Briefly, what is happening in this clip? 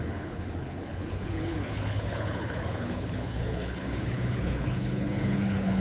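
City street traffic, with cars and city buses driving past.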